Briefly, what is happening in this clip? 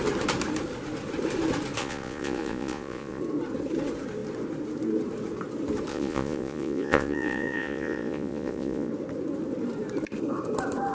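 A flock of domestic pigeons cooing together in a continuous low, overlapping chorus, with a few sharp taps scattered through it.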